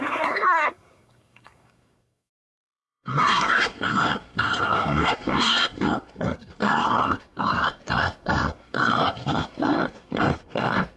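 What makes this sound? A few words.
pig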